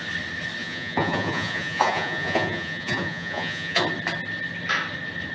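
Metal ladle clanking and scraping against a wok about five times as food is stirred over a gas burner, with a steady high whine underneath.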